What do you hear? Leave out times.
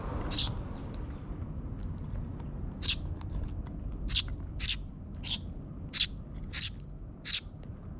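Eurasian tree sparrows chirping.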